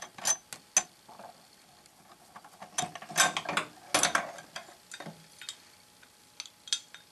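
A screwdriver backing out two small screws, then the loose screws and a steel guide plate clicking and clinking against metal as they are taken off a portable band saw. The clinks cluster thickest about halfway through, with scattered single ticks after.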